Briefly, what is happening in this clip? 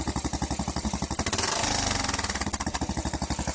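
Royal Enfield single-cylinder motorcycle engine running on the move, its exhaust giving an even, rapid pulsing beat; the engine pitch rises and falls a few times with the throttle.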